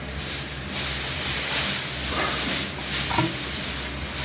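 Close-up chewing of a mouthful of chocolate-coated ice cream bar, heard as a steady, crackly hiss.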